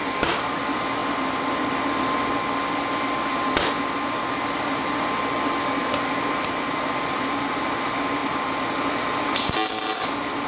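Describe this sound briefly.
TIG welding arc on an aluminium fan shroud: a steady electric buzz with hiss.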